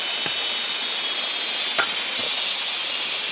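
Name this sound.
insects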